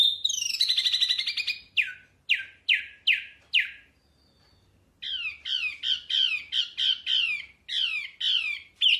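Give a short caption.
Caged wambi mini songbird singing loud and clear.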